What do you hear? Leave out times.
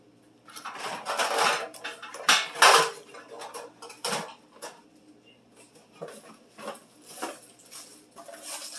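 Food packages and boxes being handled and moved around in plastic baskets on a wire pantry shelf: irregular rustling, rattling and knocks.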